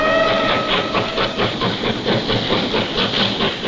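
Steam locomotive hauling coal wagons: its whistle sounds once for about a second and a half at the start, over a quick, even chuffing of its exhaust.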